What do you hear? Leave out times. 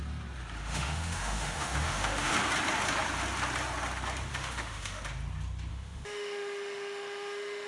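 Stacked pallets of plastic soda bottles collapsing.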